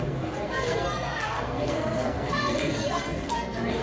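Young trackside spectators' voices calling and shouting over a background of chatter, with louder calls about a second in and again toward the end.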